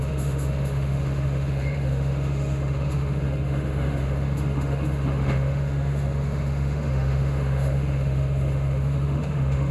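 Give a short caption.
SANY SY75C-9 crawler excavator's diesel engine running steadily with a low, even hum while the hydraulics work the boom and bucket.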